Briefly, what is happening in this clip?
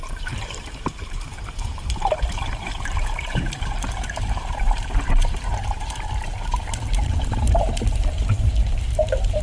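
Underwater sea noise with faint scattered clicks.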